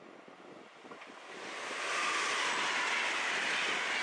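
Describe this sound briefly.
ICE high-speed electric train passing close by at speed.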